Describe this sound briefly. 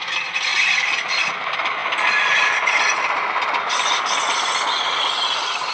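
Model Class 25 diesel locomotive with DCC sound passing close by: the decoder's diesel engine sound through its two small EM1 speaker drivers, mixed with the clicking rattle of the model's wheels and mechanism on the track.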